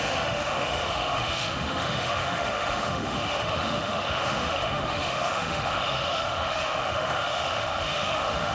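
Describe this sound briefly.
Claas Lexion 530 combine harvester running under load while cutting and threshing wheat: a loud, steady machinery drone with a constant high whine running through it.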